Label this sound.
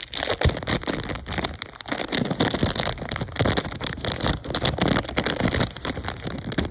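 plastic bag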